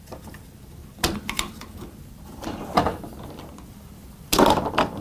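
Sharp plastic clicks and rattles as a flat-blade screwdriver pushes the locking tabs of a dishwasher lower rack's wheel assemblies and they are pulled off the wire rack: a few separate clicks, then a louder cluster of clicks near the end.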